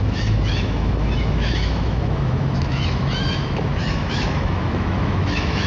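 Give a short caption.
Birds calling, short chirping calls in quick pairs and clusters, over a low steady hum of distant city traffic.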